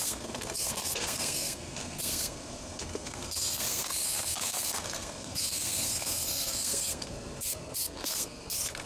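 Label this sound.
spray paint can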